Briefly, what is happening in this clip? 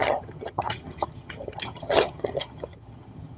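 Close-miked eating sounds.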